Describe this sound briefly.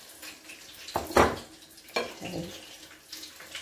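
A spoon scraping and spreading a wet egg, potato and cheese filling over a bottle gourd leaf on a plate.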